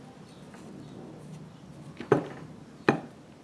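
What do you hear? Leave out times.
Handling knocks and clicks of a plastic PVC pipe being moved about and set down on a wooden board.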